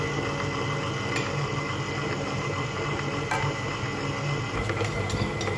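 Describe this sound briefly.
Stand mixer running steadily, its flat beater turning through biscuit dough in a metal bowl, with a few light clinks.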